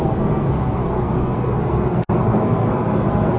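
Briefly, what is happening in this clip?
In-cabin engine and road noise from a Skoda Superb 206TSI's turbocharged 2.0-litre four-cylinder, fitted with an aftermarket diverter valve, turbo muffler delete and high-flow elbow. The car is under way at a steady engine note.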